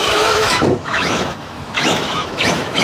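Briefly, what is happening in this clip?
ARRMA Kraton and Outcast 8S brushless electric RC trucks driving hard on loose dirt: repeated surges of rising electric-motor whine as they accelerate, with the rush of tyres throwing dirt.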